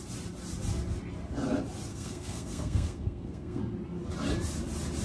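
Marker tip rubbing across a whiteboard in a run of short strokes as words are written.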